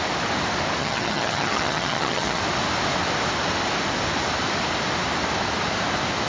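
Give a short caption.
Mountain river water cascading over boulders into whitewater: a steady, unbroken rushing of falling water.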